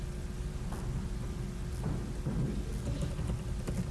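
Steady low rumble of room noise with a thin steady hum and a few faint clicks.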